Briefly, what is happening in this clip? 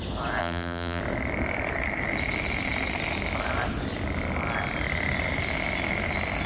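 Dense chorus of calling animals.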